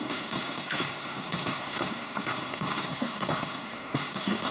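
Husked coconuts being tossed into a wooden cart box, landing with sharp hollow knocks against the planks and against each other. The knocks are irregular, about one every half second, and the loudest comes about a second in.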